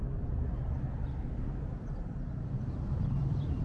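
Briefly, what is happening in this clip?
Small birds chirping in short, high calls over a steady low outdoor rumble.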